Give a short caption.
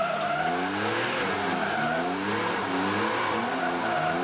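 BMW E36 cars drifting on a wet track: their engines rev up and down again and again as the throttle is worked through the slides, with tyres squealing and hissing underneath.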